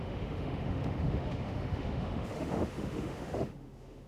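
Wind rumbling on the microphone at the seashore, with the sea in the background. It fades out near the end.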